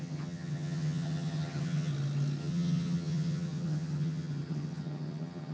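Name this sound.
car engine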